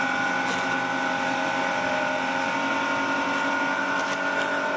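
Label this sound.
outboard motor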